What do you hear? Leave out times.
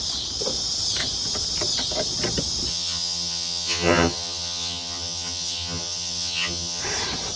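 Pliers clicking and scraping on the brass air-inlet fitting of an air-hydraulic pump as it is tightened, with scattered sharp metal clicks, half a dozen of them louder. Insects trill steadily and rhythmically in the background throughout.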